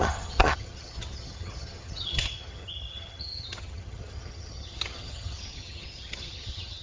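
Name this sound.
hand auger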